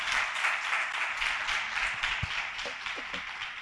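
Audience applauding: many hands clapping in a dense, steady patter that begins to thin out near the end.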